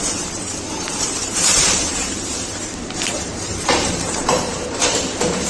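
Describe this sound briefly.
A few scattered knocks and clicks at an apartment entry door.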